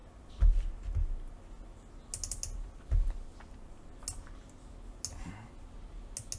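Scattered clicks and taps of a computer keyboard and mouse, with a couple of dull thumps about a half and three seconds in.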